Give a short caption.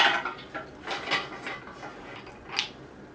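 Steel headset press being unthreaded and taken apart after pressing in headset cups: irregular metallic clinks and rattles of the threaded rod and aluminium press cups.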